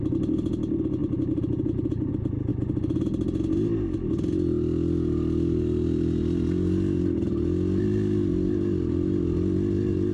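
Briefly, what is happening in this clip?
Dirt bike engine running steadily at moderate revs while the bike is ridden along a trail, its pitch rising and falling slightly.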